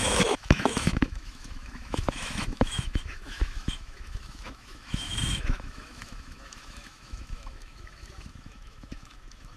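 Pool water splashing and slapping against the gutter right at the microphone as swimmers reach the wall and push off: a loud splash at the start and another about four and a half seconds in, with sharp slaps between, then a softer wash of lapping water.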